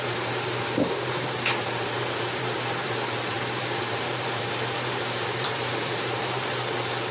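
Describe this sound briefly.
Kitchen tap running steadily into a metal sink.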